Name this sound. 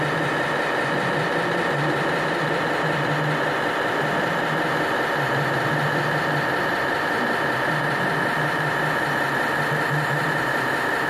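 engine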